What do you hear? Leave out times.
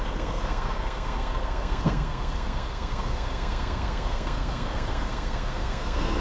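Semi-truck's diesel engine running steadily at low speed, with tyre noise on slushy, snowy pavement, heard from inside the cab.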